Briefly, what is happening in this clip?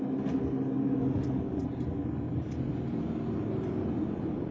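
Light propeller aircraft's engine heard from inside the cockpit, a steady drone on final approach.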